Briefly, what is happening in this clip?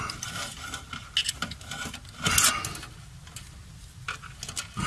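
Small clicks, taps and rustles of hands handling alarm-panel wiring and a plastic-housed circuit board module while the communicator's power wires are disconnected.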